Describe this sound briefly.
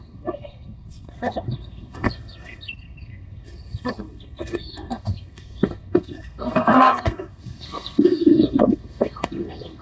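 Hens clucking with scattered short calls, and a couple of louder knocks as metal cookware is handled.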